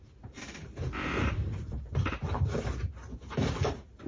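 Craft supplies being rummaged through in a search for foam tape: a rustle in the first half, then several short knocks as items are moved about in the second half.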